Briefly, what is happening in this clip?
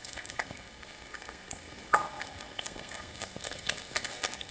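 Fennec fox chewing and crunching superworms and carrot slices from a stainless-steel bowl: faint, irregular small clicks and crunches.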